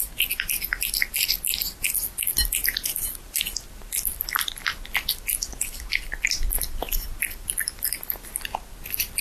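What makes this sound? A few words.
cat eating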